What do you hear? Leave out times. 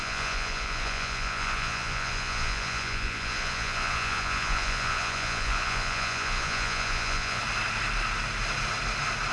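Motorcycle cruising at a steady highway speed: a constant rush of wind over the microphone with the engine's steady low drone underneath.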